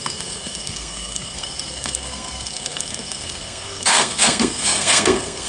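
Small metal pizza peel scraping on the stone floor of a propane Ooni Koda pizza oven, several short harsh scrapes starting about four seconds in, over the steady low hum of the gas burner.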